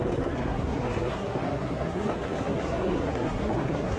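Steady wash of small waves against jetty rocks and a grounded boat's hull, under a constant wind rumble on the microphone.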